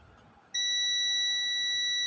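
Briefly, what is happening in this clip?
Multimeter continuity beeper giving a steady high beep as its probes rest across capacitors on a TV's T-con board: the beep marks a shorted reading.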